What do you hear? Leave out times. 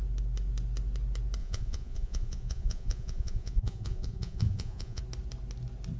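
Cocoa powder being sifted over a tiramisu.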